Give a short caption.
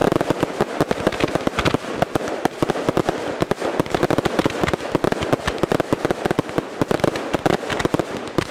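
Fireworks display at full intensity: rapid launches and bursts overlap into a near-continuous crackle of reports.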